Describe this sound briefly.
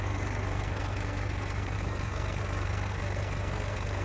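Massey Ferguson 285 tractor's diesel engine running steadily under way, a constant low engine note with no change in speed.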